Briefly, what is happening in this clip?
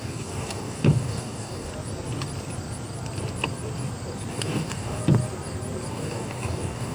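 Slime mixed with shaving cream being pulled and kneaded by hand in a plastic bowl.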